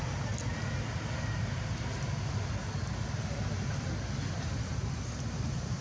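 Steady low rumble of outdoor background noise, with a faint short tick about half a second in.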